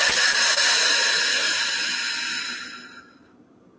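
A woman's long exhale through pursed lips, a breathy hiss that starts sharply and fades out over about three seconds: the slow out-breath of a paced breathing exercise, blown out like blowing out birthday candles.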